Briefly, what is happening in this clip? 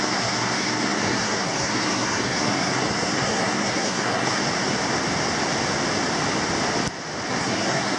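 River rapids rushing steadily as white water pours over rock ledges and around boulders.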